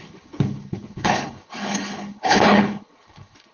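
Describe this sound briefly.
Light taps and handling sounds as a paper template is pressed onto a small board.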